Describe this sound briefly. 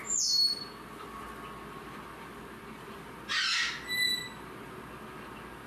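Goffin's cockatoo calling: two short rising chirps.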